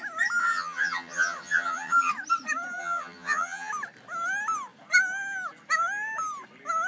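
A hound puppy trying to howl: a rapid string of short, high-pitched cries, each rising and then falling in pitch, about two or three a second.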